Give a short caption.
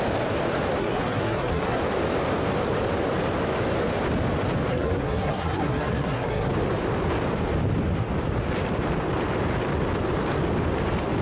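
Wind rushing over the microphone of a bike-mounted action camera while riding.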